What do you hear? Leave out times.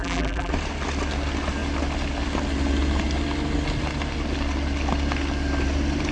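Caterpillar 140M motor grader's diesel engine running under load, its pitch rising and falling as it works, with many scattered sharp clicks over it.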